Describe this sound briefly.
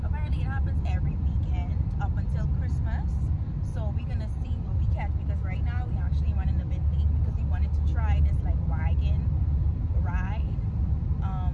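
A woman talking over the steady low rumble of a car's cabin while driving, with the air running.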